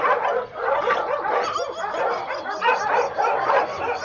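A chorus of barking: many short barks and yips overlapping one another without a break.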